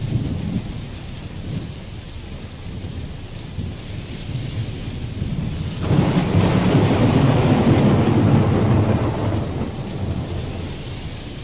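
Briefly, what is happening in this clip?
Steady rushing noise of heavy rain and river water close to a kayak's deck.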